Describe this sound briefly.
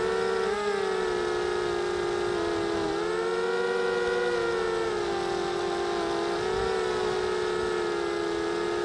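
Motors and propellers of a 250-size FPV racing quadcopter, heard from the onboard camera: a steady whine that rises and falls in pitch as the throttle changes.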